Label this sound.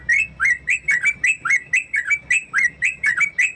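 bulbul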